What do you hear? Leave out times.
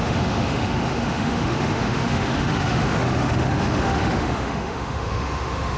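Residential central air conditioner outdoor condensing units running: a steady compressor hum under the rush of the condenser fan.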